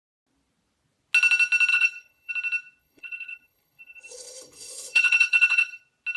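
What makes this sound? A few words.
phone alarm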